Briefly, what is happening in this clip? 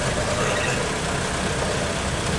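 Engine of a tour tram running steadily while it drives along a dirt track, heard from a seat inside the open-sided vehicle along with road and body noise.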